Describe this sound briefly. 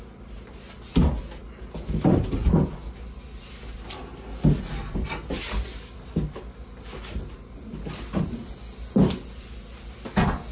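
Wooden boards being handled and knocked about while one is carried and lifted into place against the ceiling: a scatter of irregular knocks and bumps of wood on wood.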